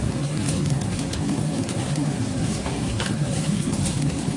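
Food sizzling on a tabletop barbecue grill, with scattered crackles over a steady low hum from the cooker.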